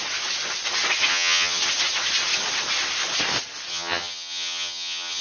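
Compressed-air blow gun hissing as it blasts sanding dust off a carved wooden pumpkin, starting and stopping suddenly, with a couple of brief breaks past the middle.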